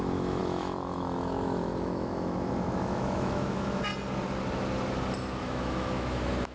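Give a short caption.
Road traffic on a hill: truck and motorcycle engines running as they pass.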